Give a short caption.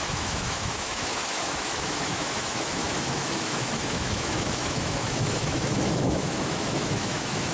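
Thunderstorm.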